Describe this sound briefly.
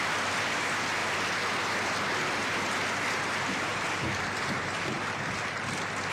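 Theatre audience applauding steadily.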